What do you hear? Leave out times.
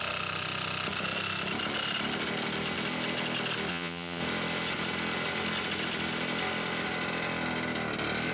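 A tuned two-stroke engine with an expansion-chamber exhaust pipe.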